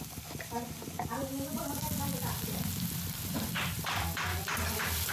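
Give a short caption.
Food frying and sizzling in hot oil in a pan while being stirred.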